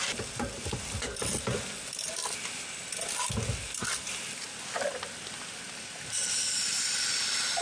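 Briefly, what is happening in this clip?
Food sizzling in a pot on a propane camp stove while a utensil stirs it, clinking and knocking against the pot many times. The sizzling hiss changes in strength abruptly several times.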